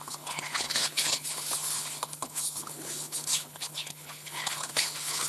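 Soft rustling and light handling of the glossy paper pages of a mediabook's bound booklet as it is leafed through, with a page turned partway.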